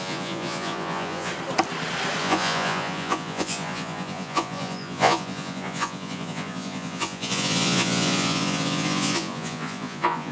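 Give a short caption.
Knife knocking and scraping on a wooden chopping block as a grouper is filleted and skinned, with sharp knocks scattered through.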